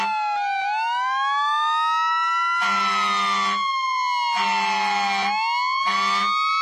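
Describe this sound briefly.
Fire truck siren wailing.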